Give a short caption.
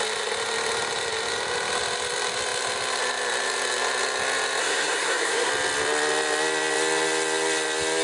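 Small model-airplane engine running on the bench.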